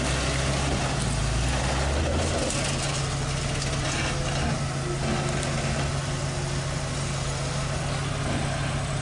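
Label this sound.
SUV engine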